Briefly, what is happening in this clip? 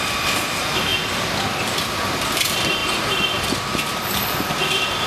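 Busy street ambience: steady traffic noise from vehicle engines.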